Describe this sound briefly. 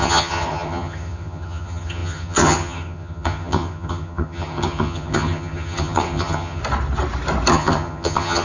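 Small screwdriver working at a metal Kwikset keyed-entry doorknob during disassembly: irregular clicks, taps and light scrapes of metal on metal, with a few sharper clicks.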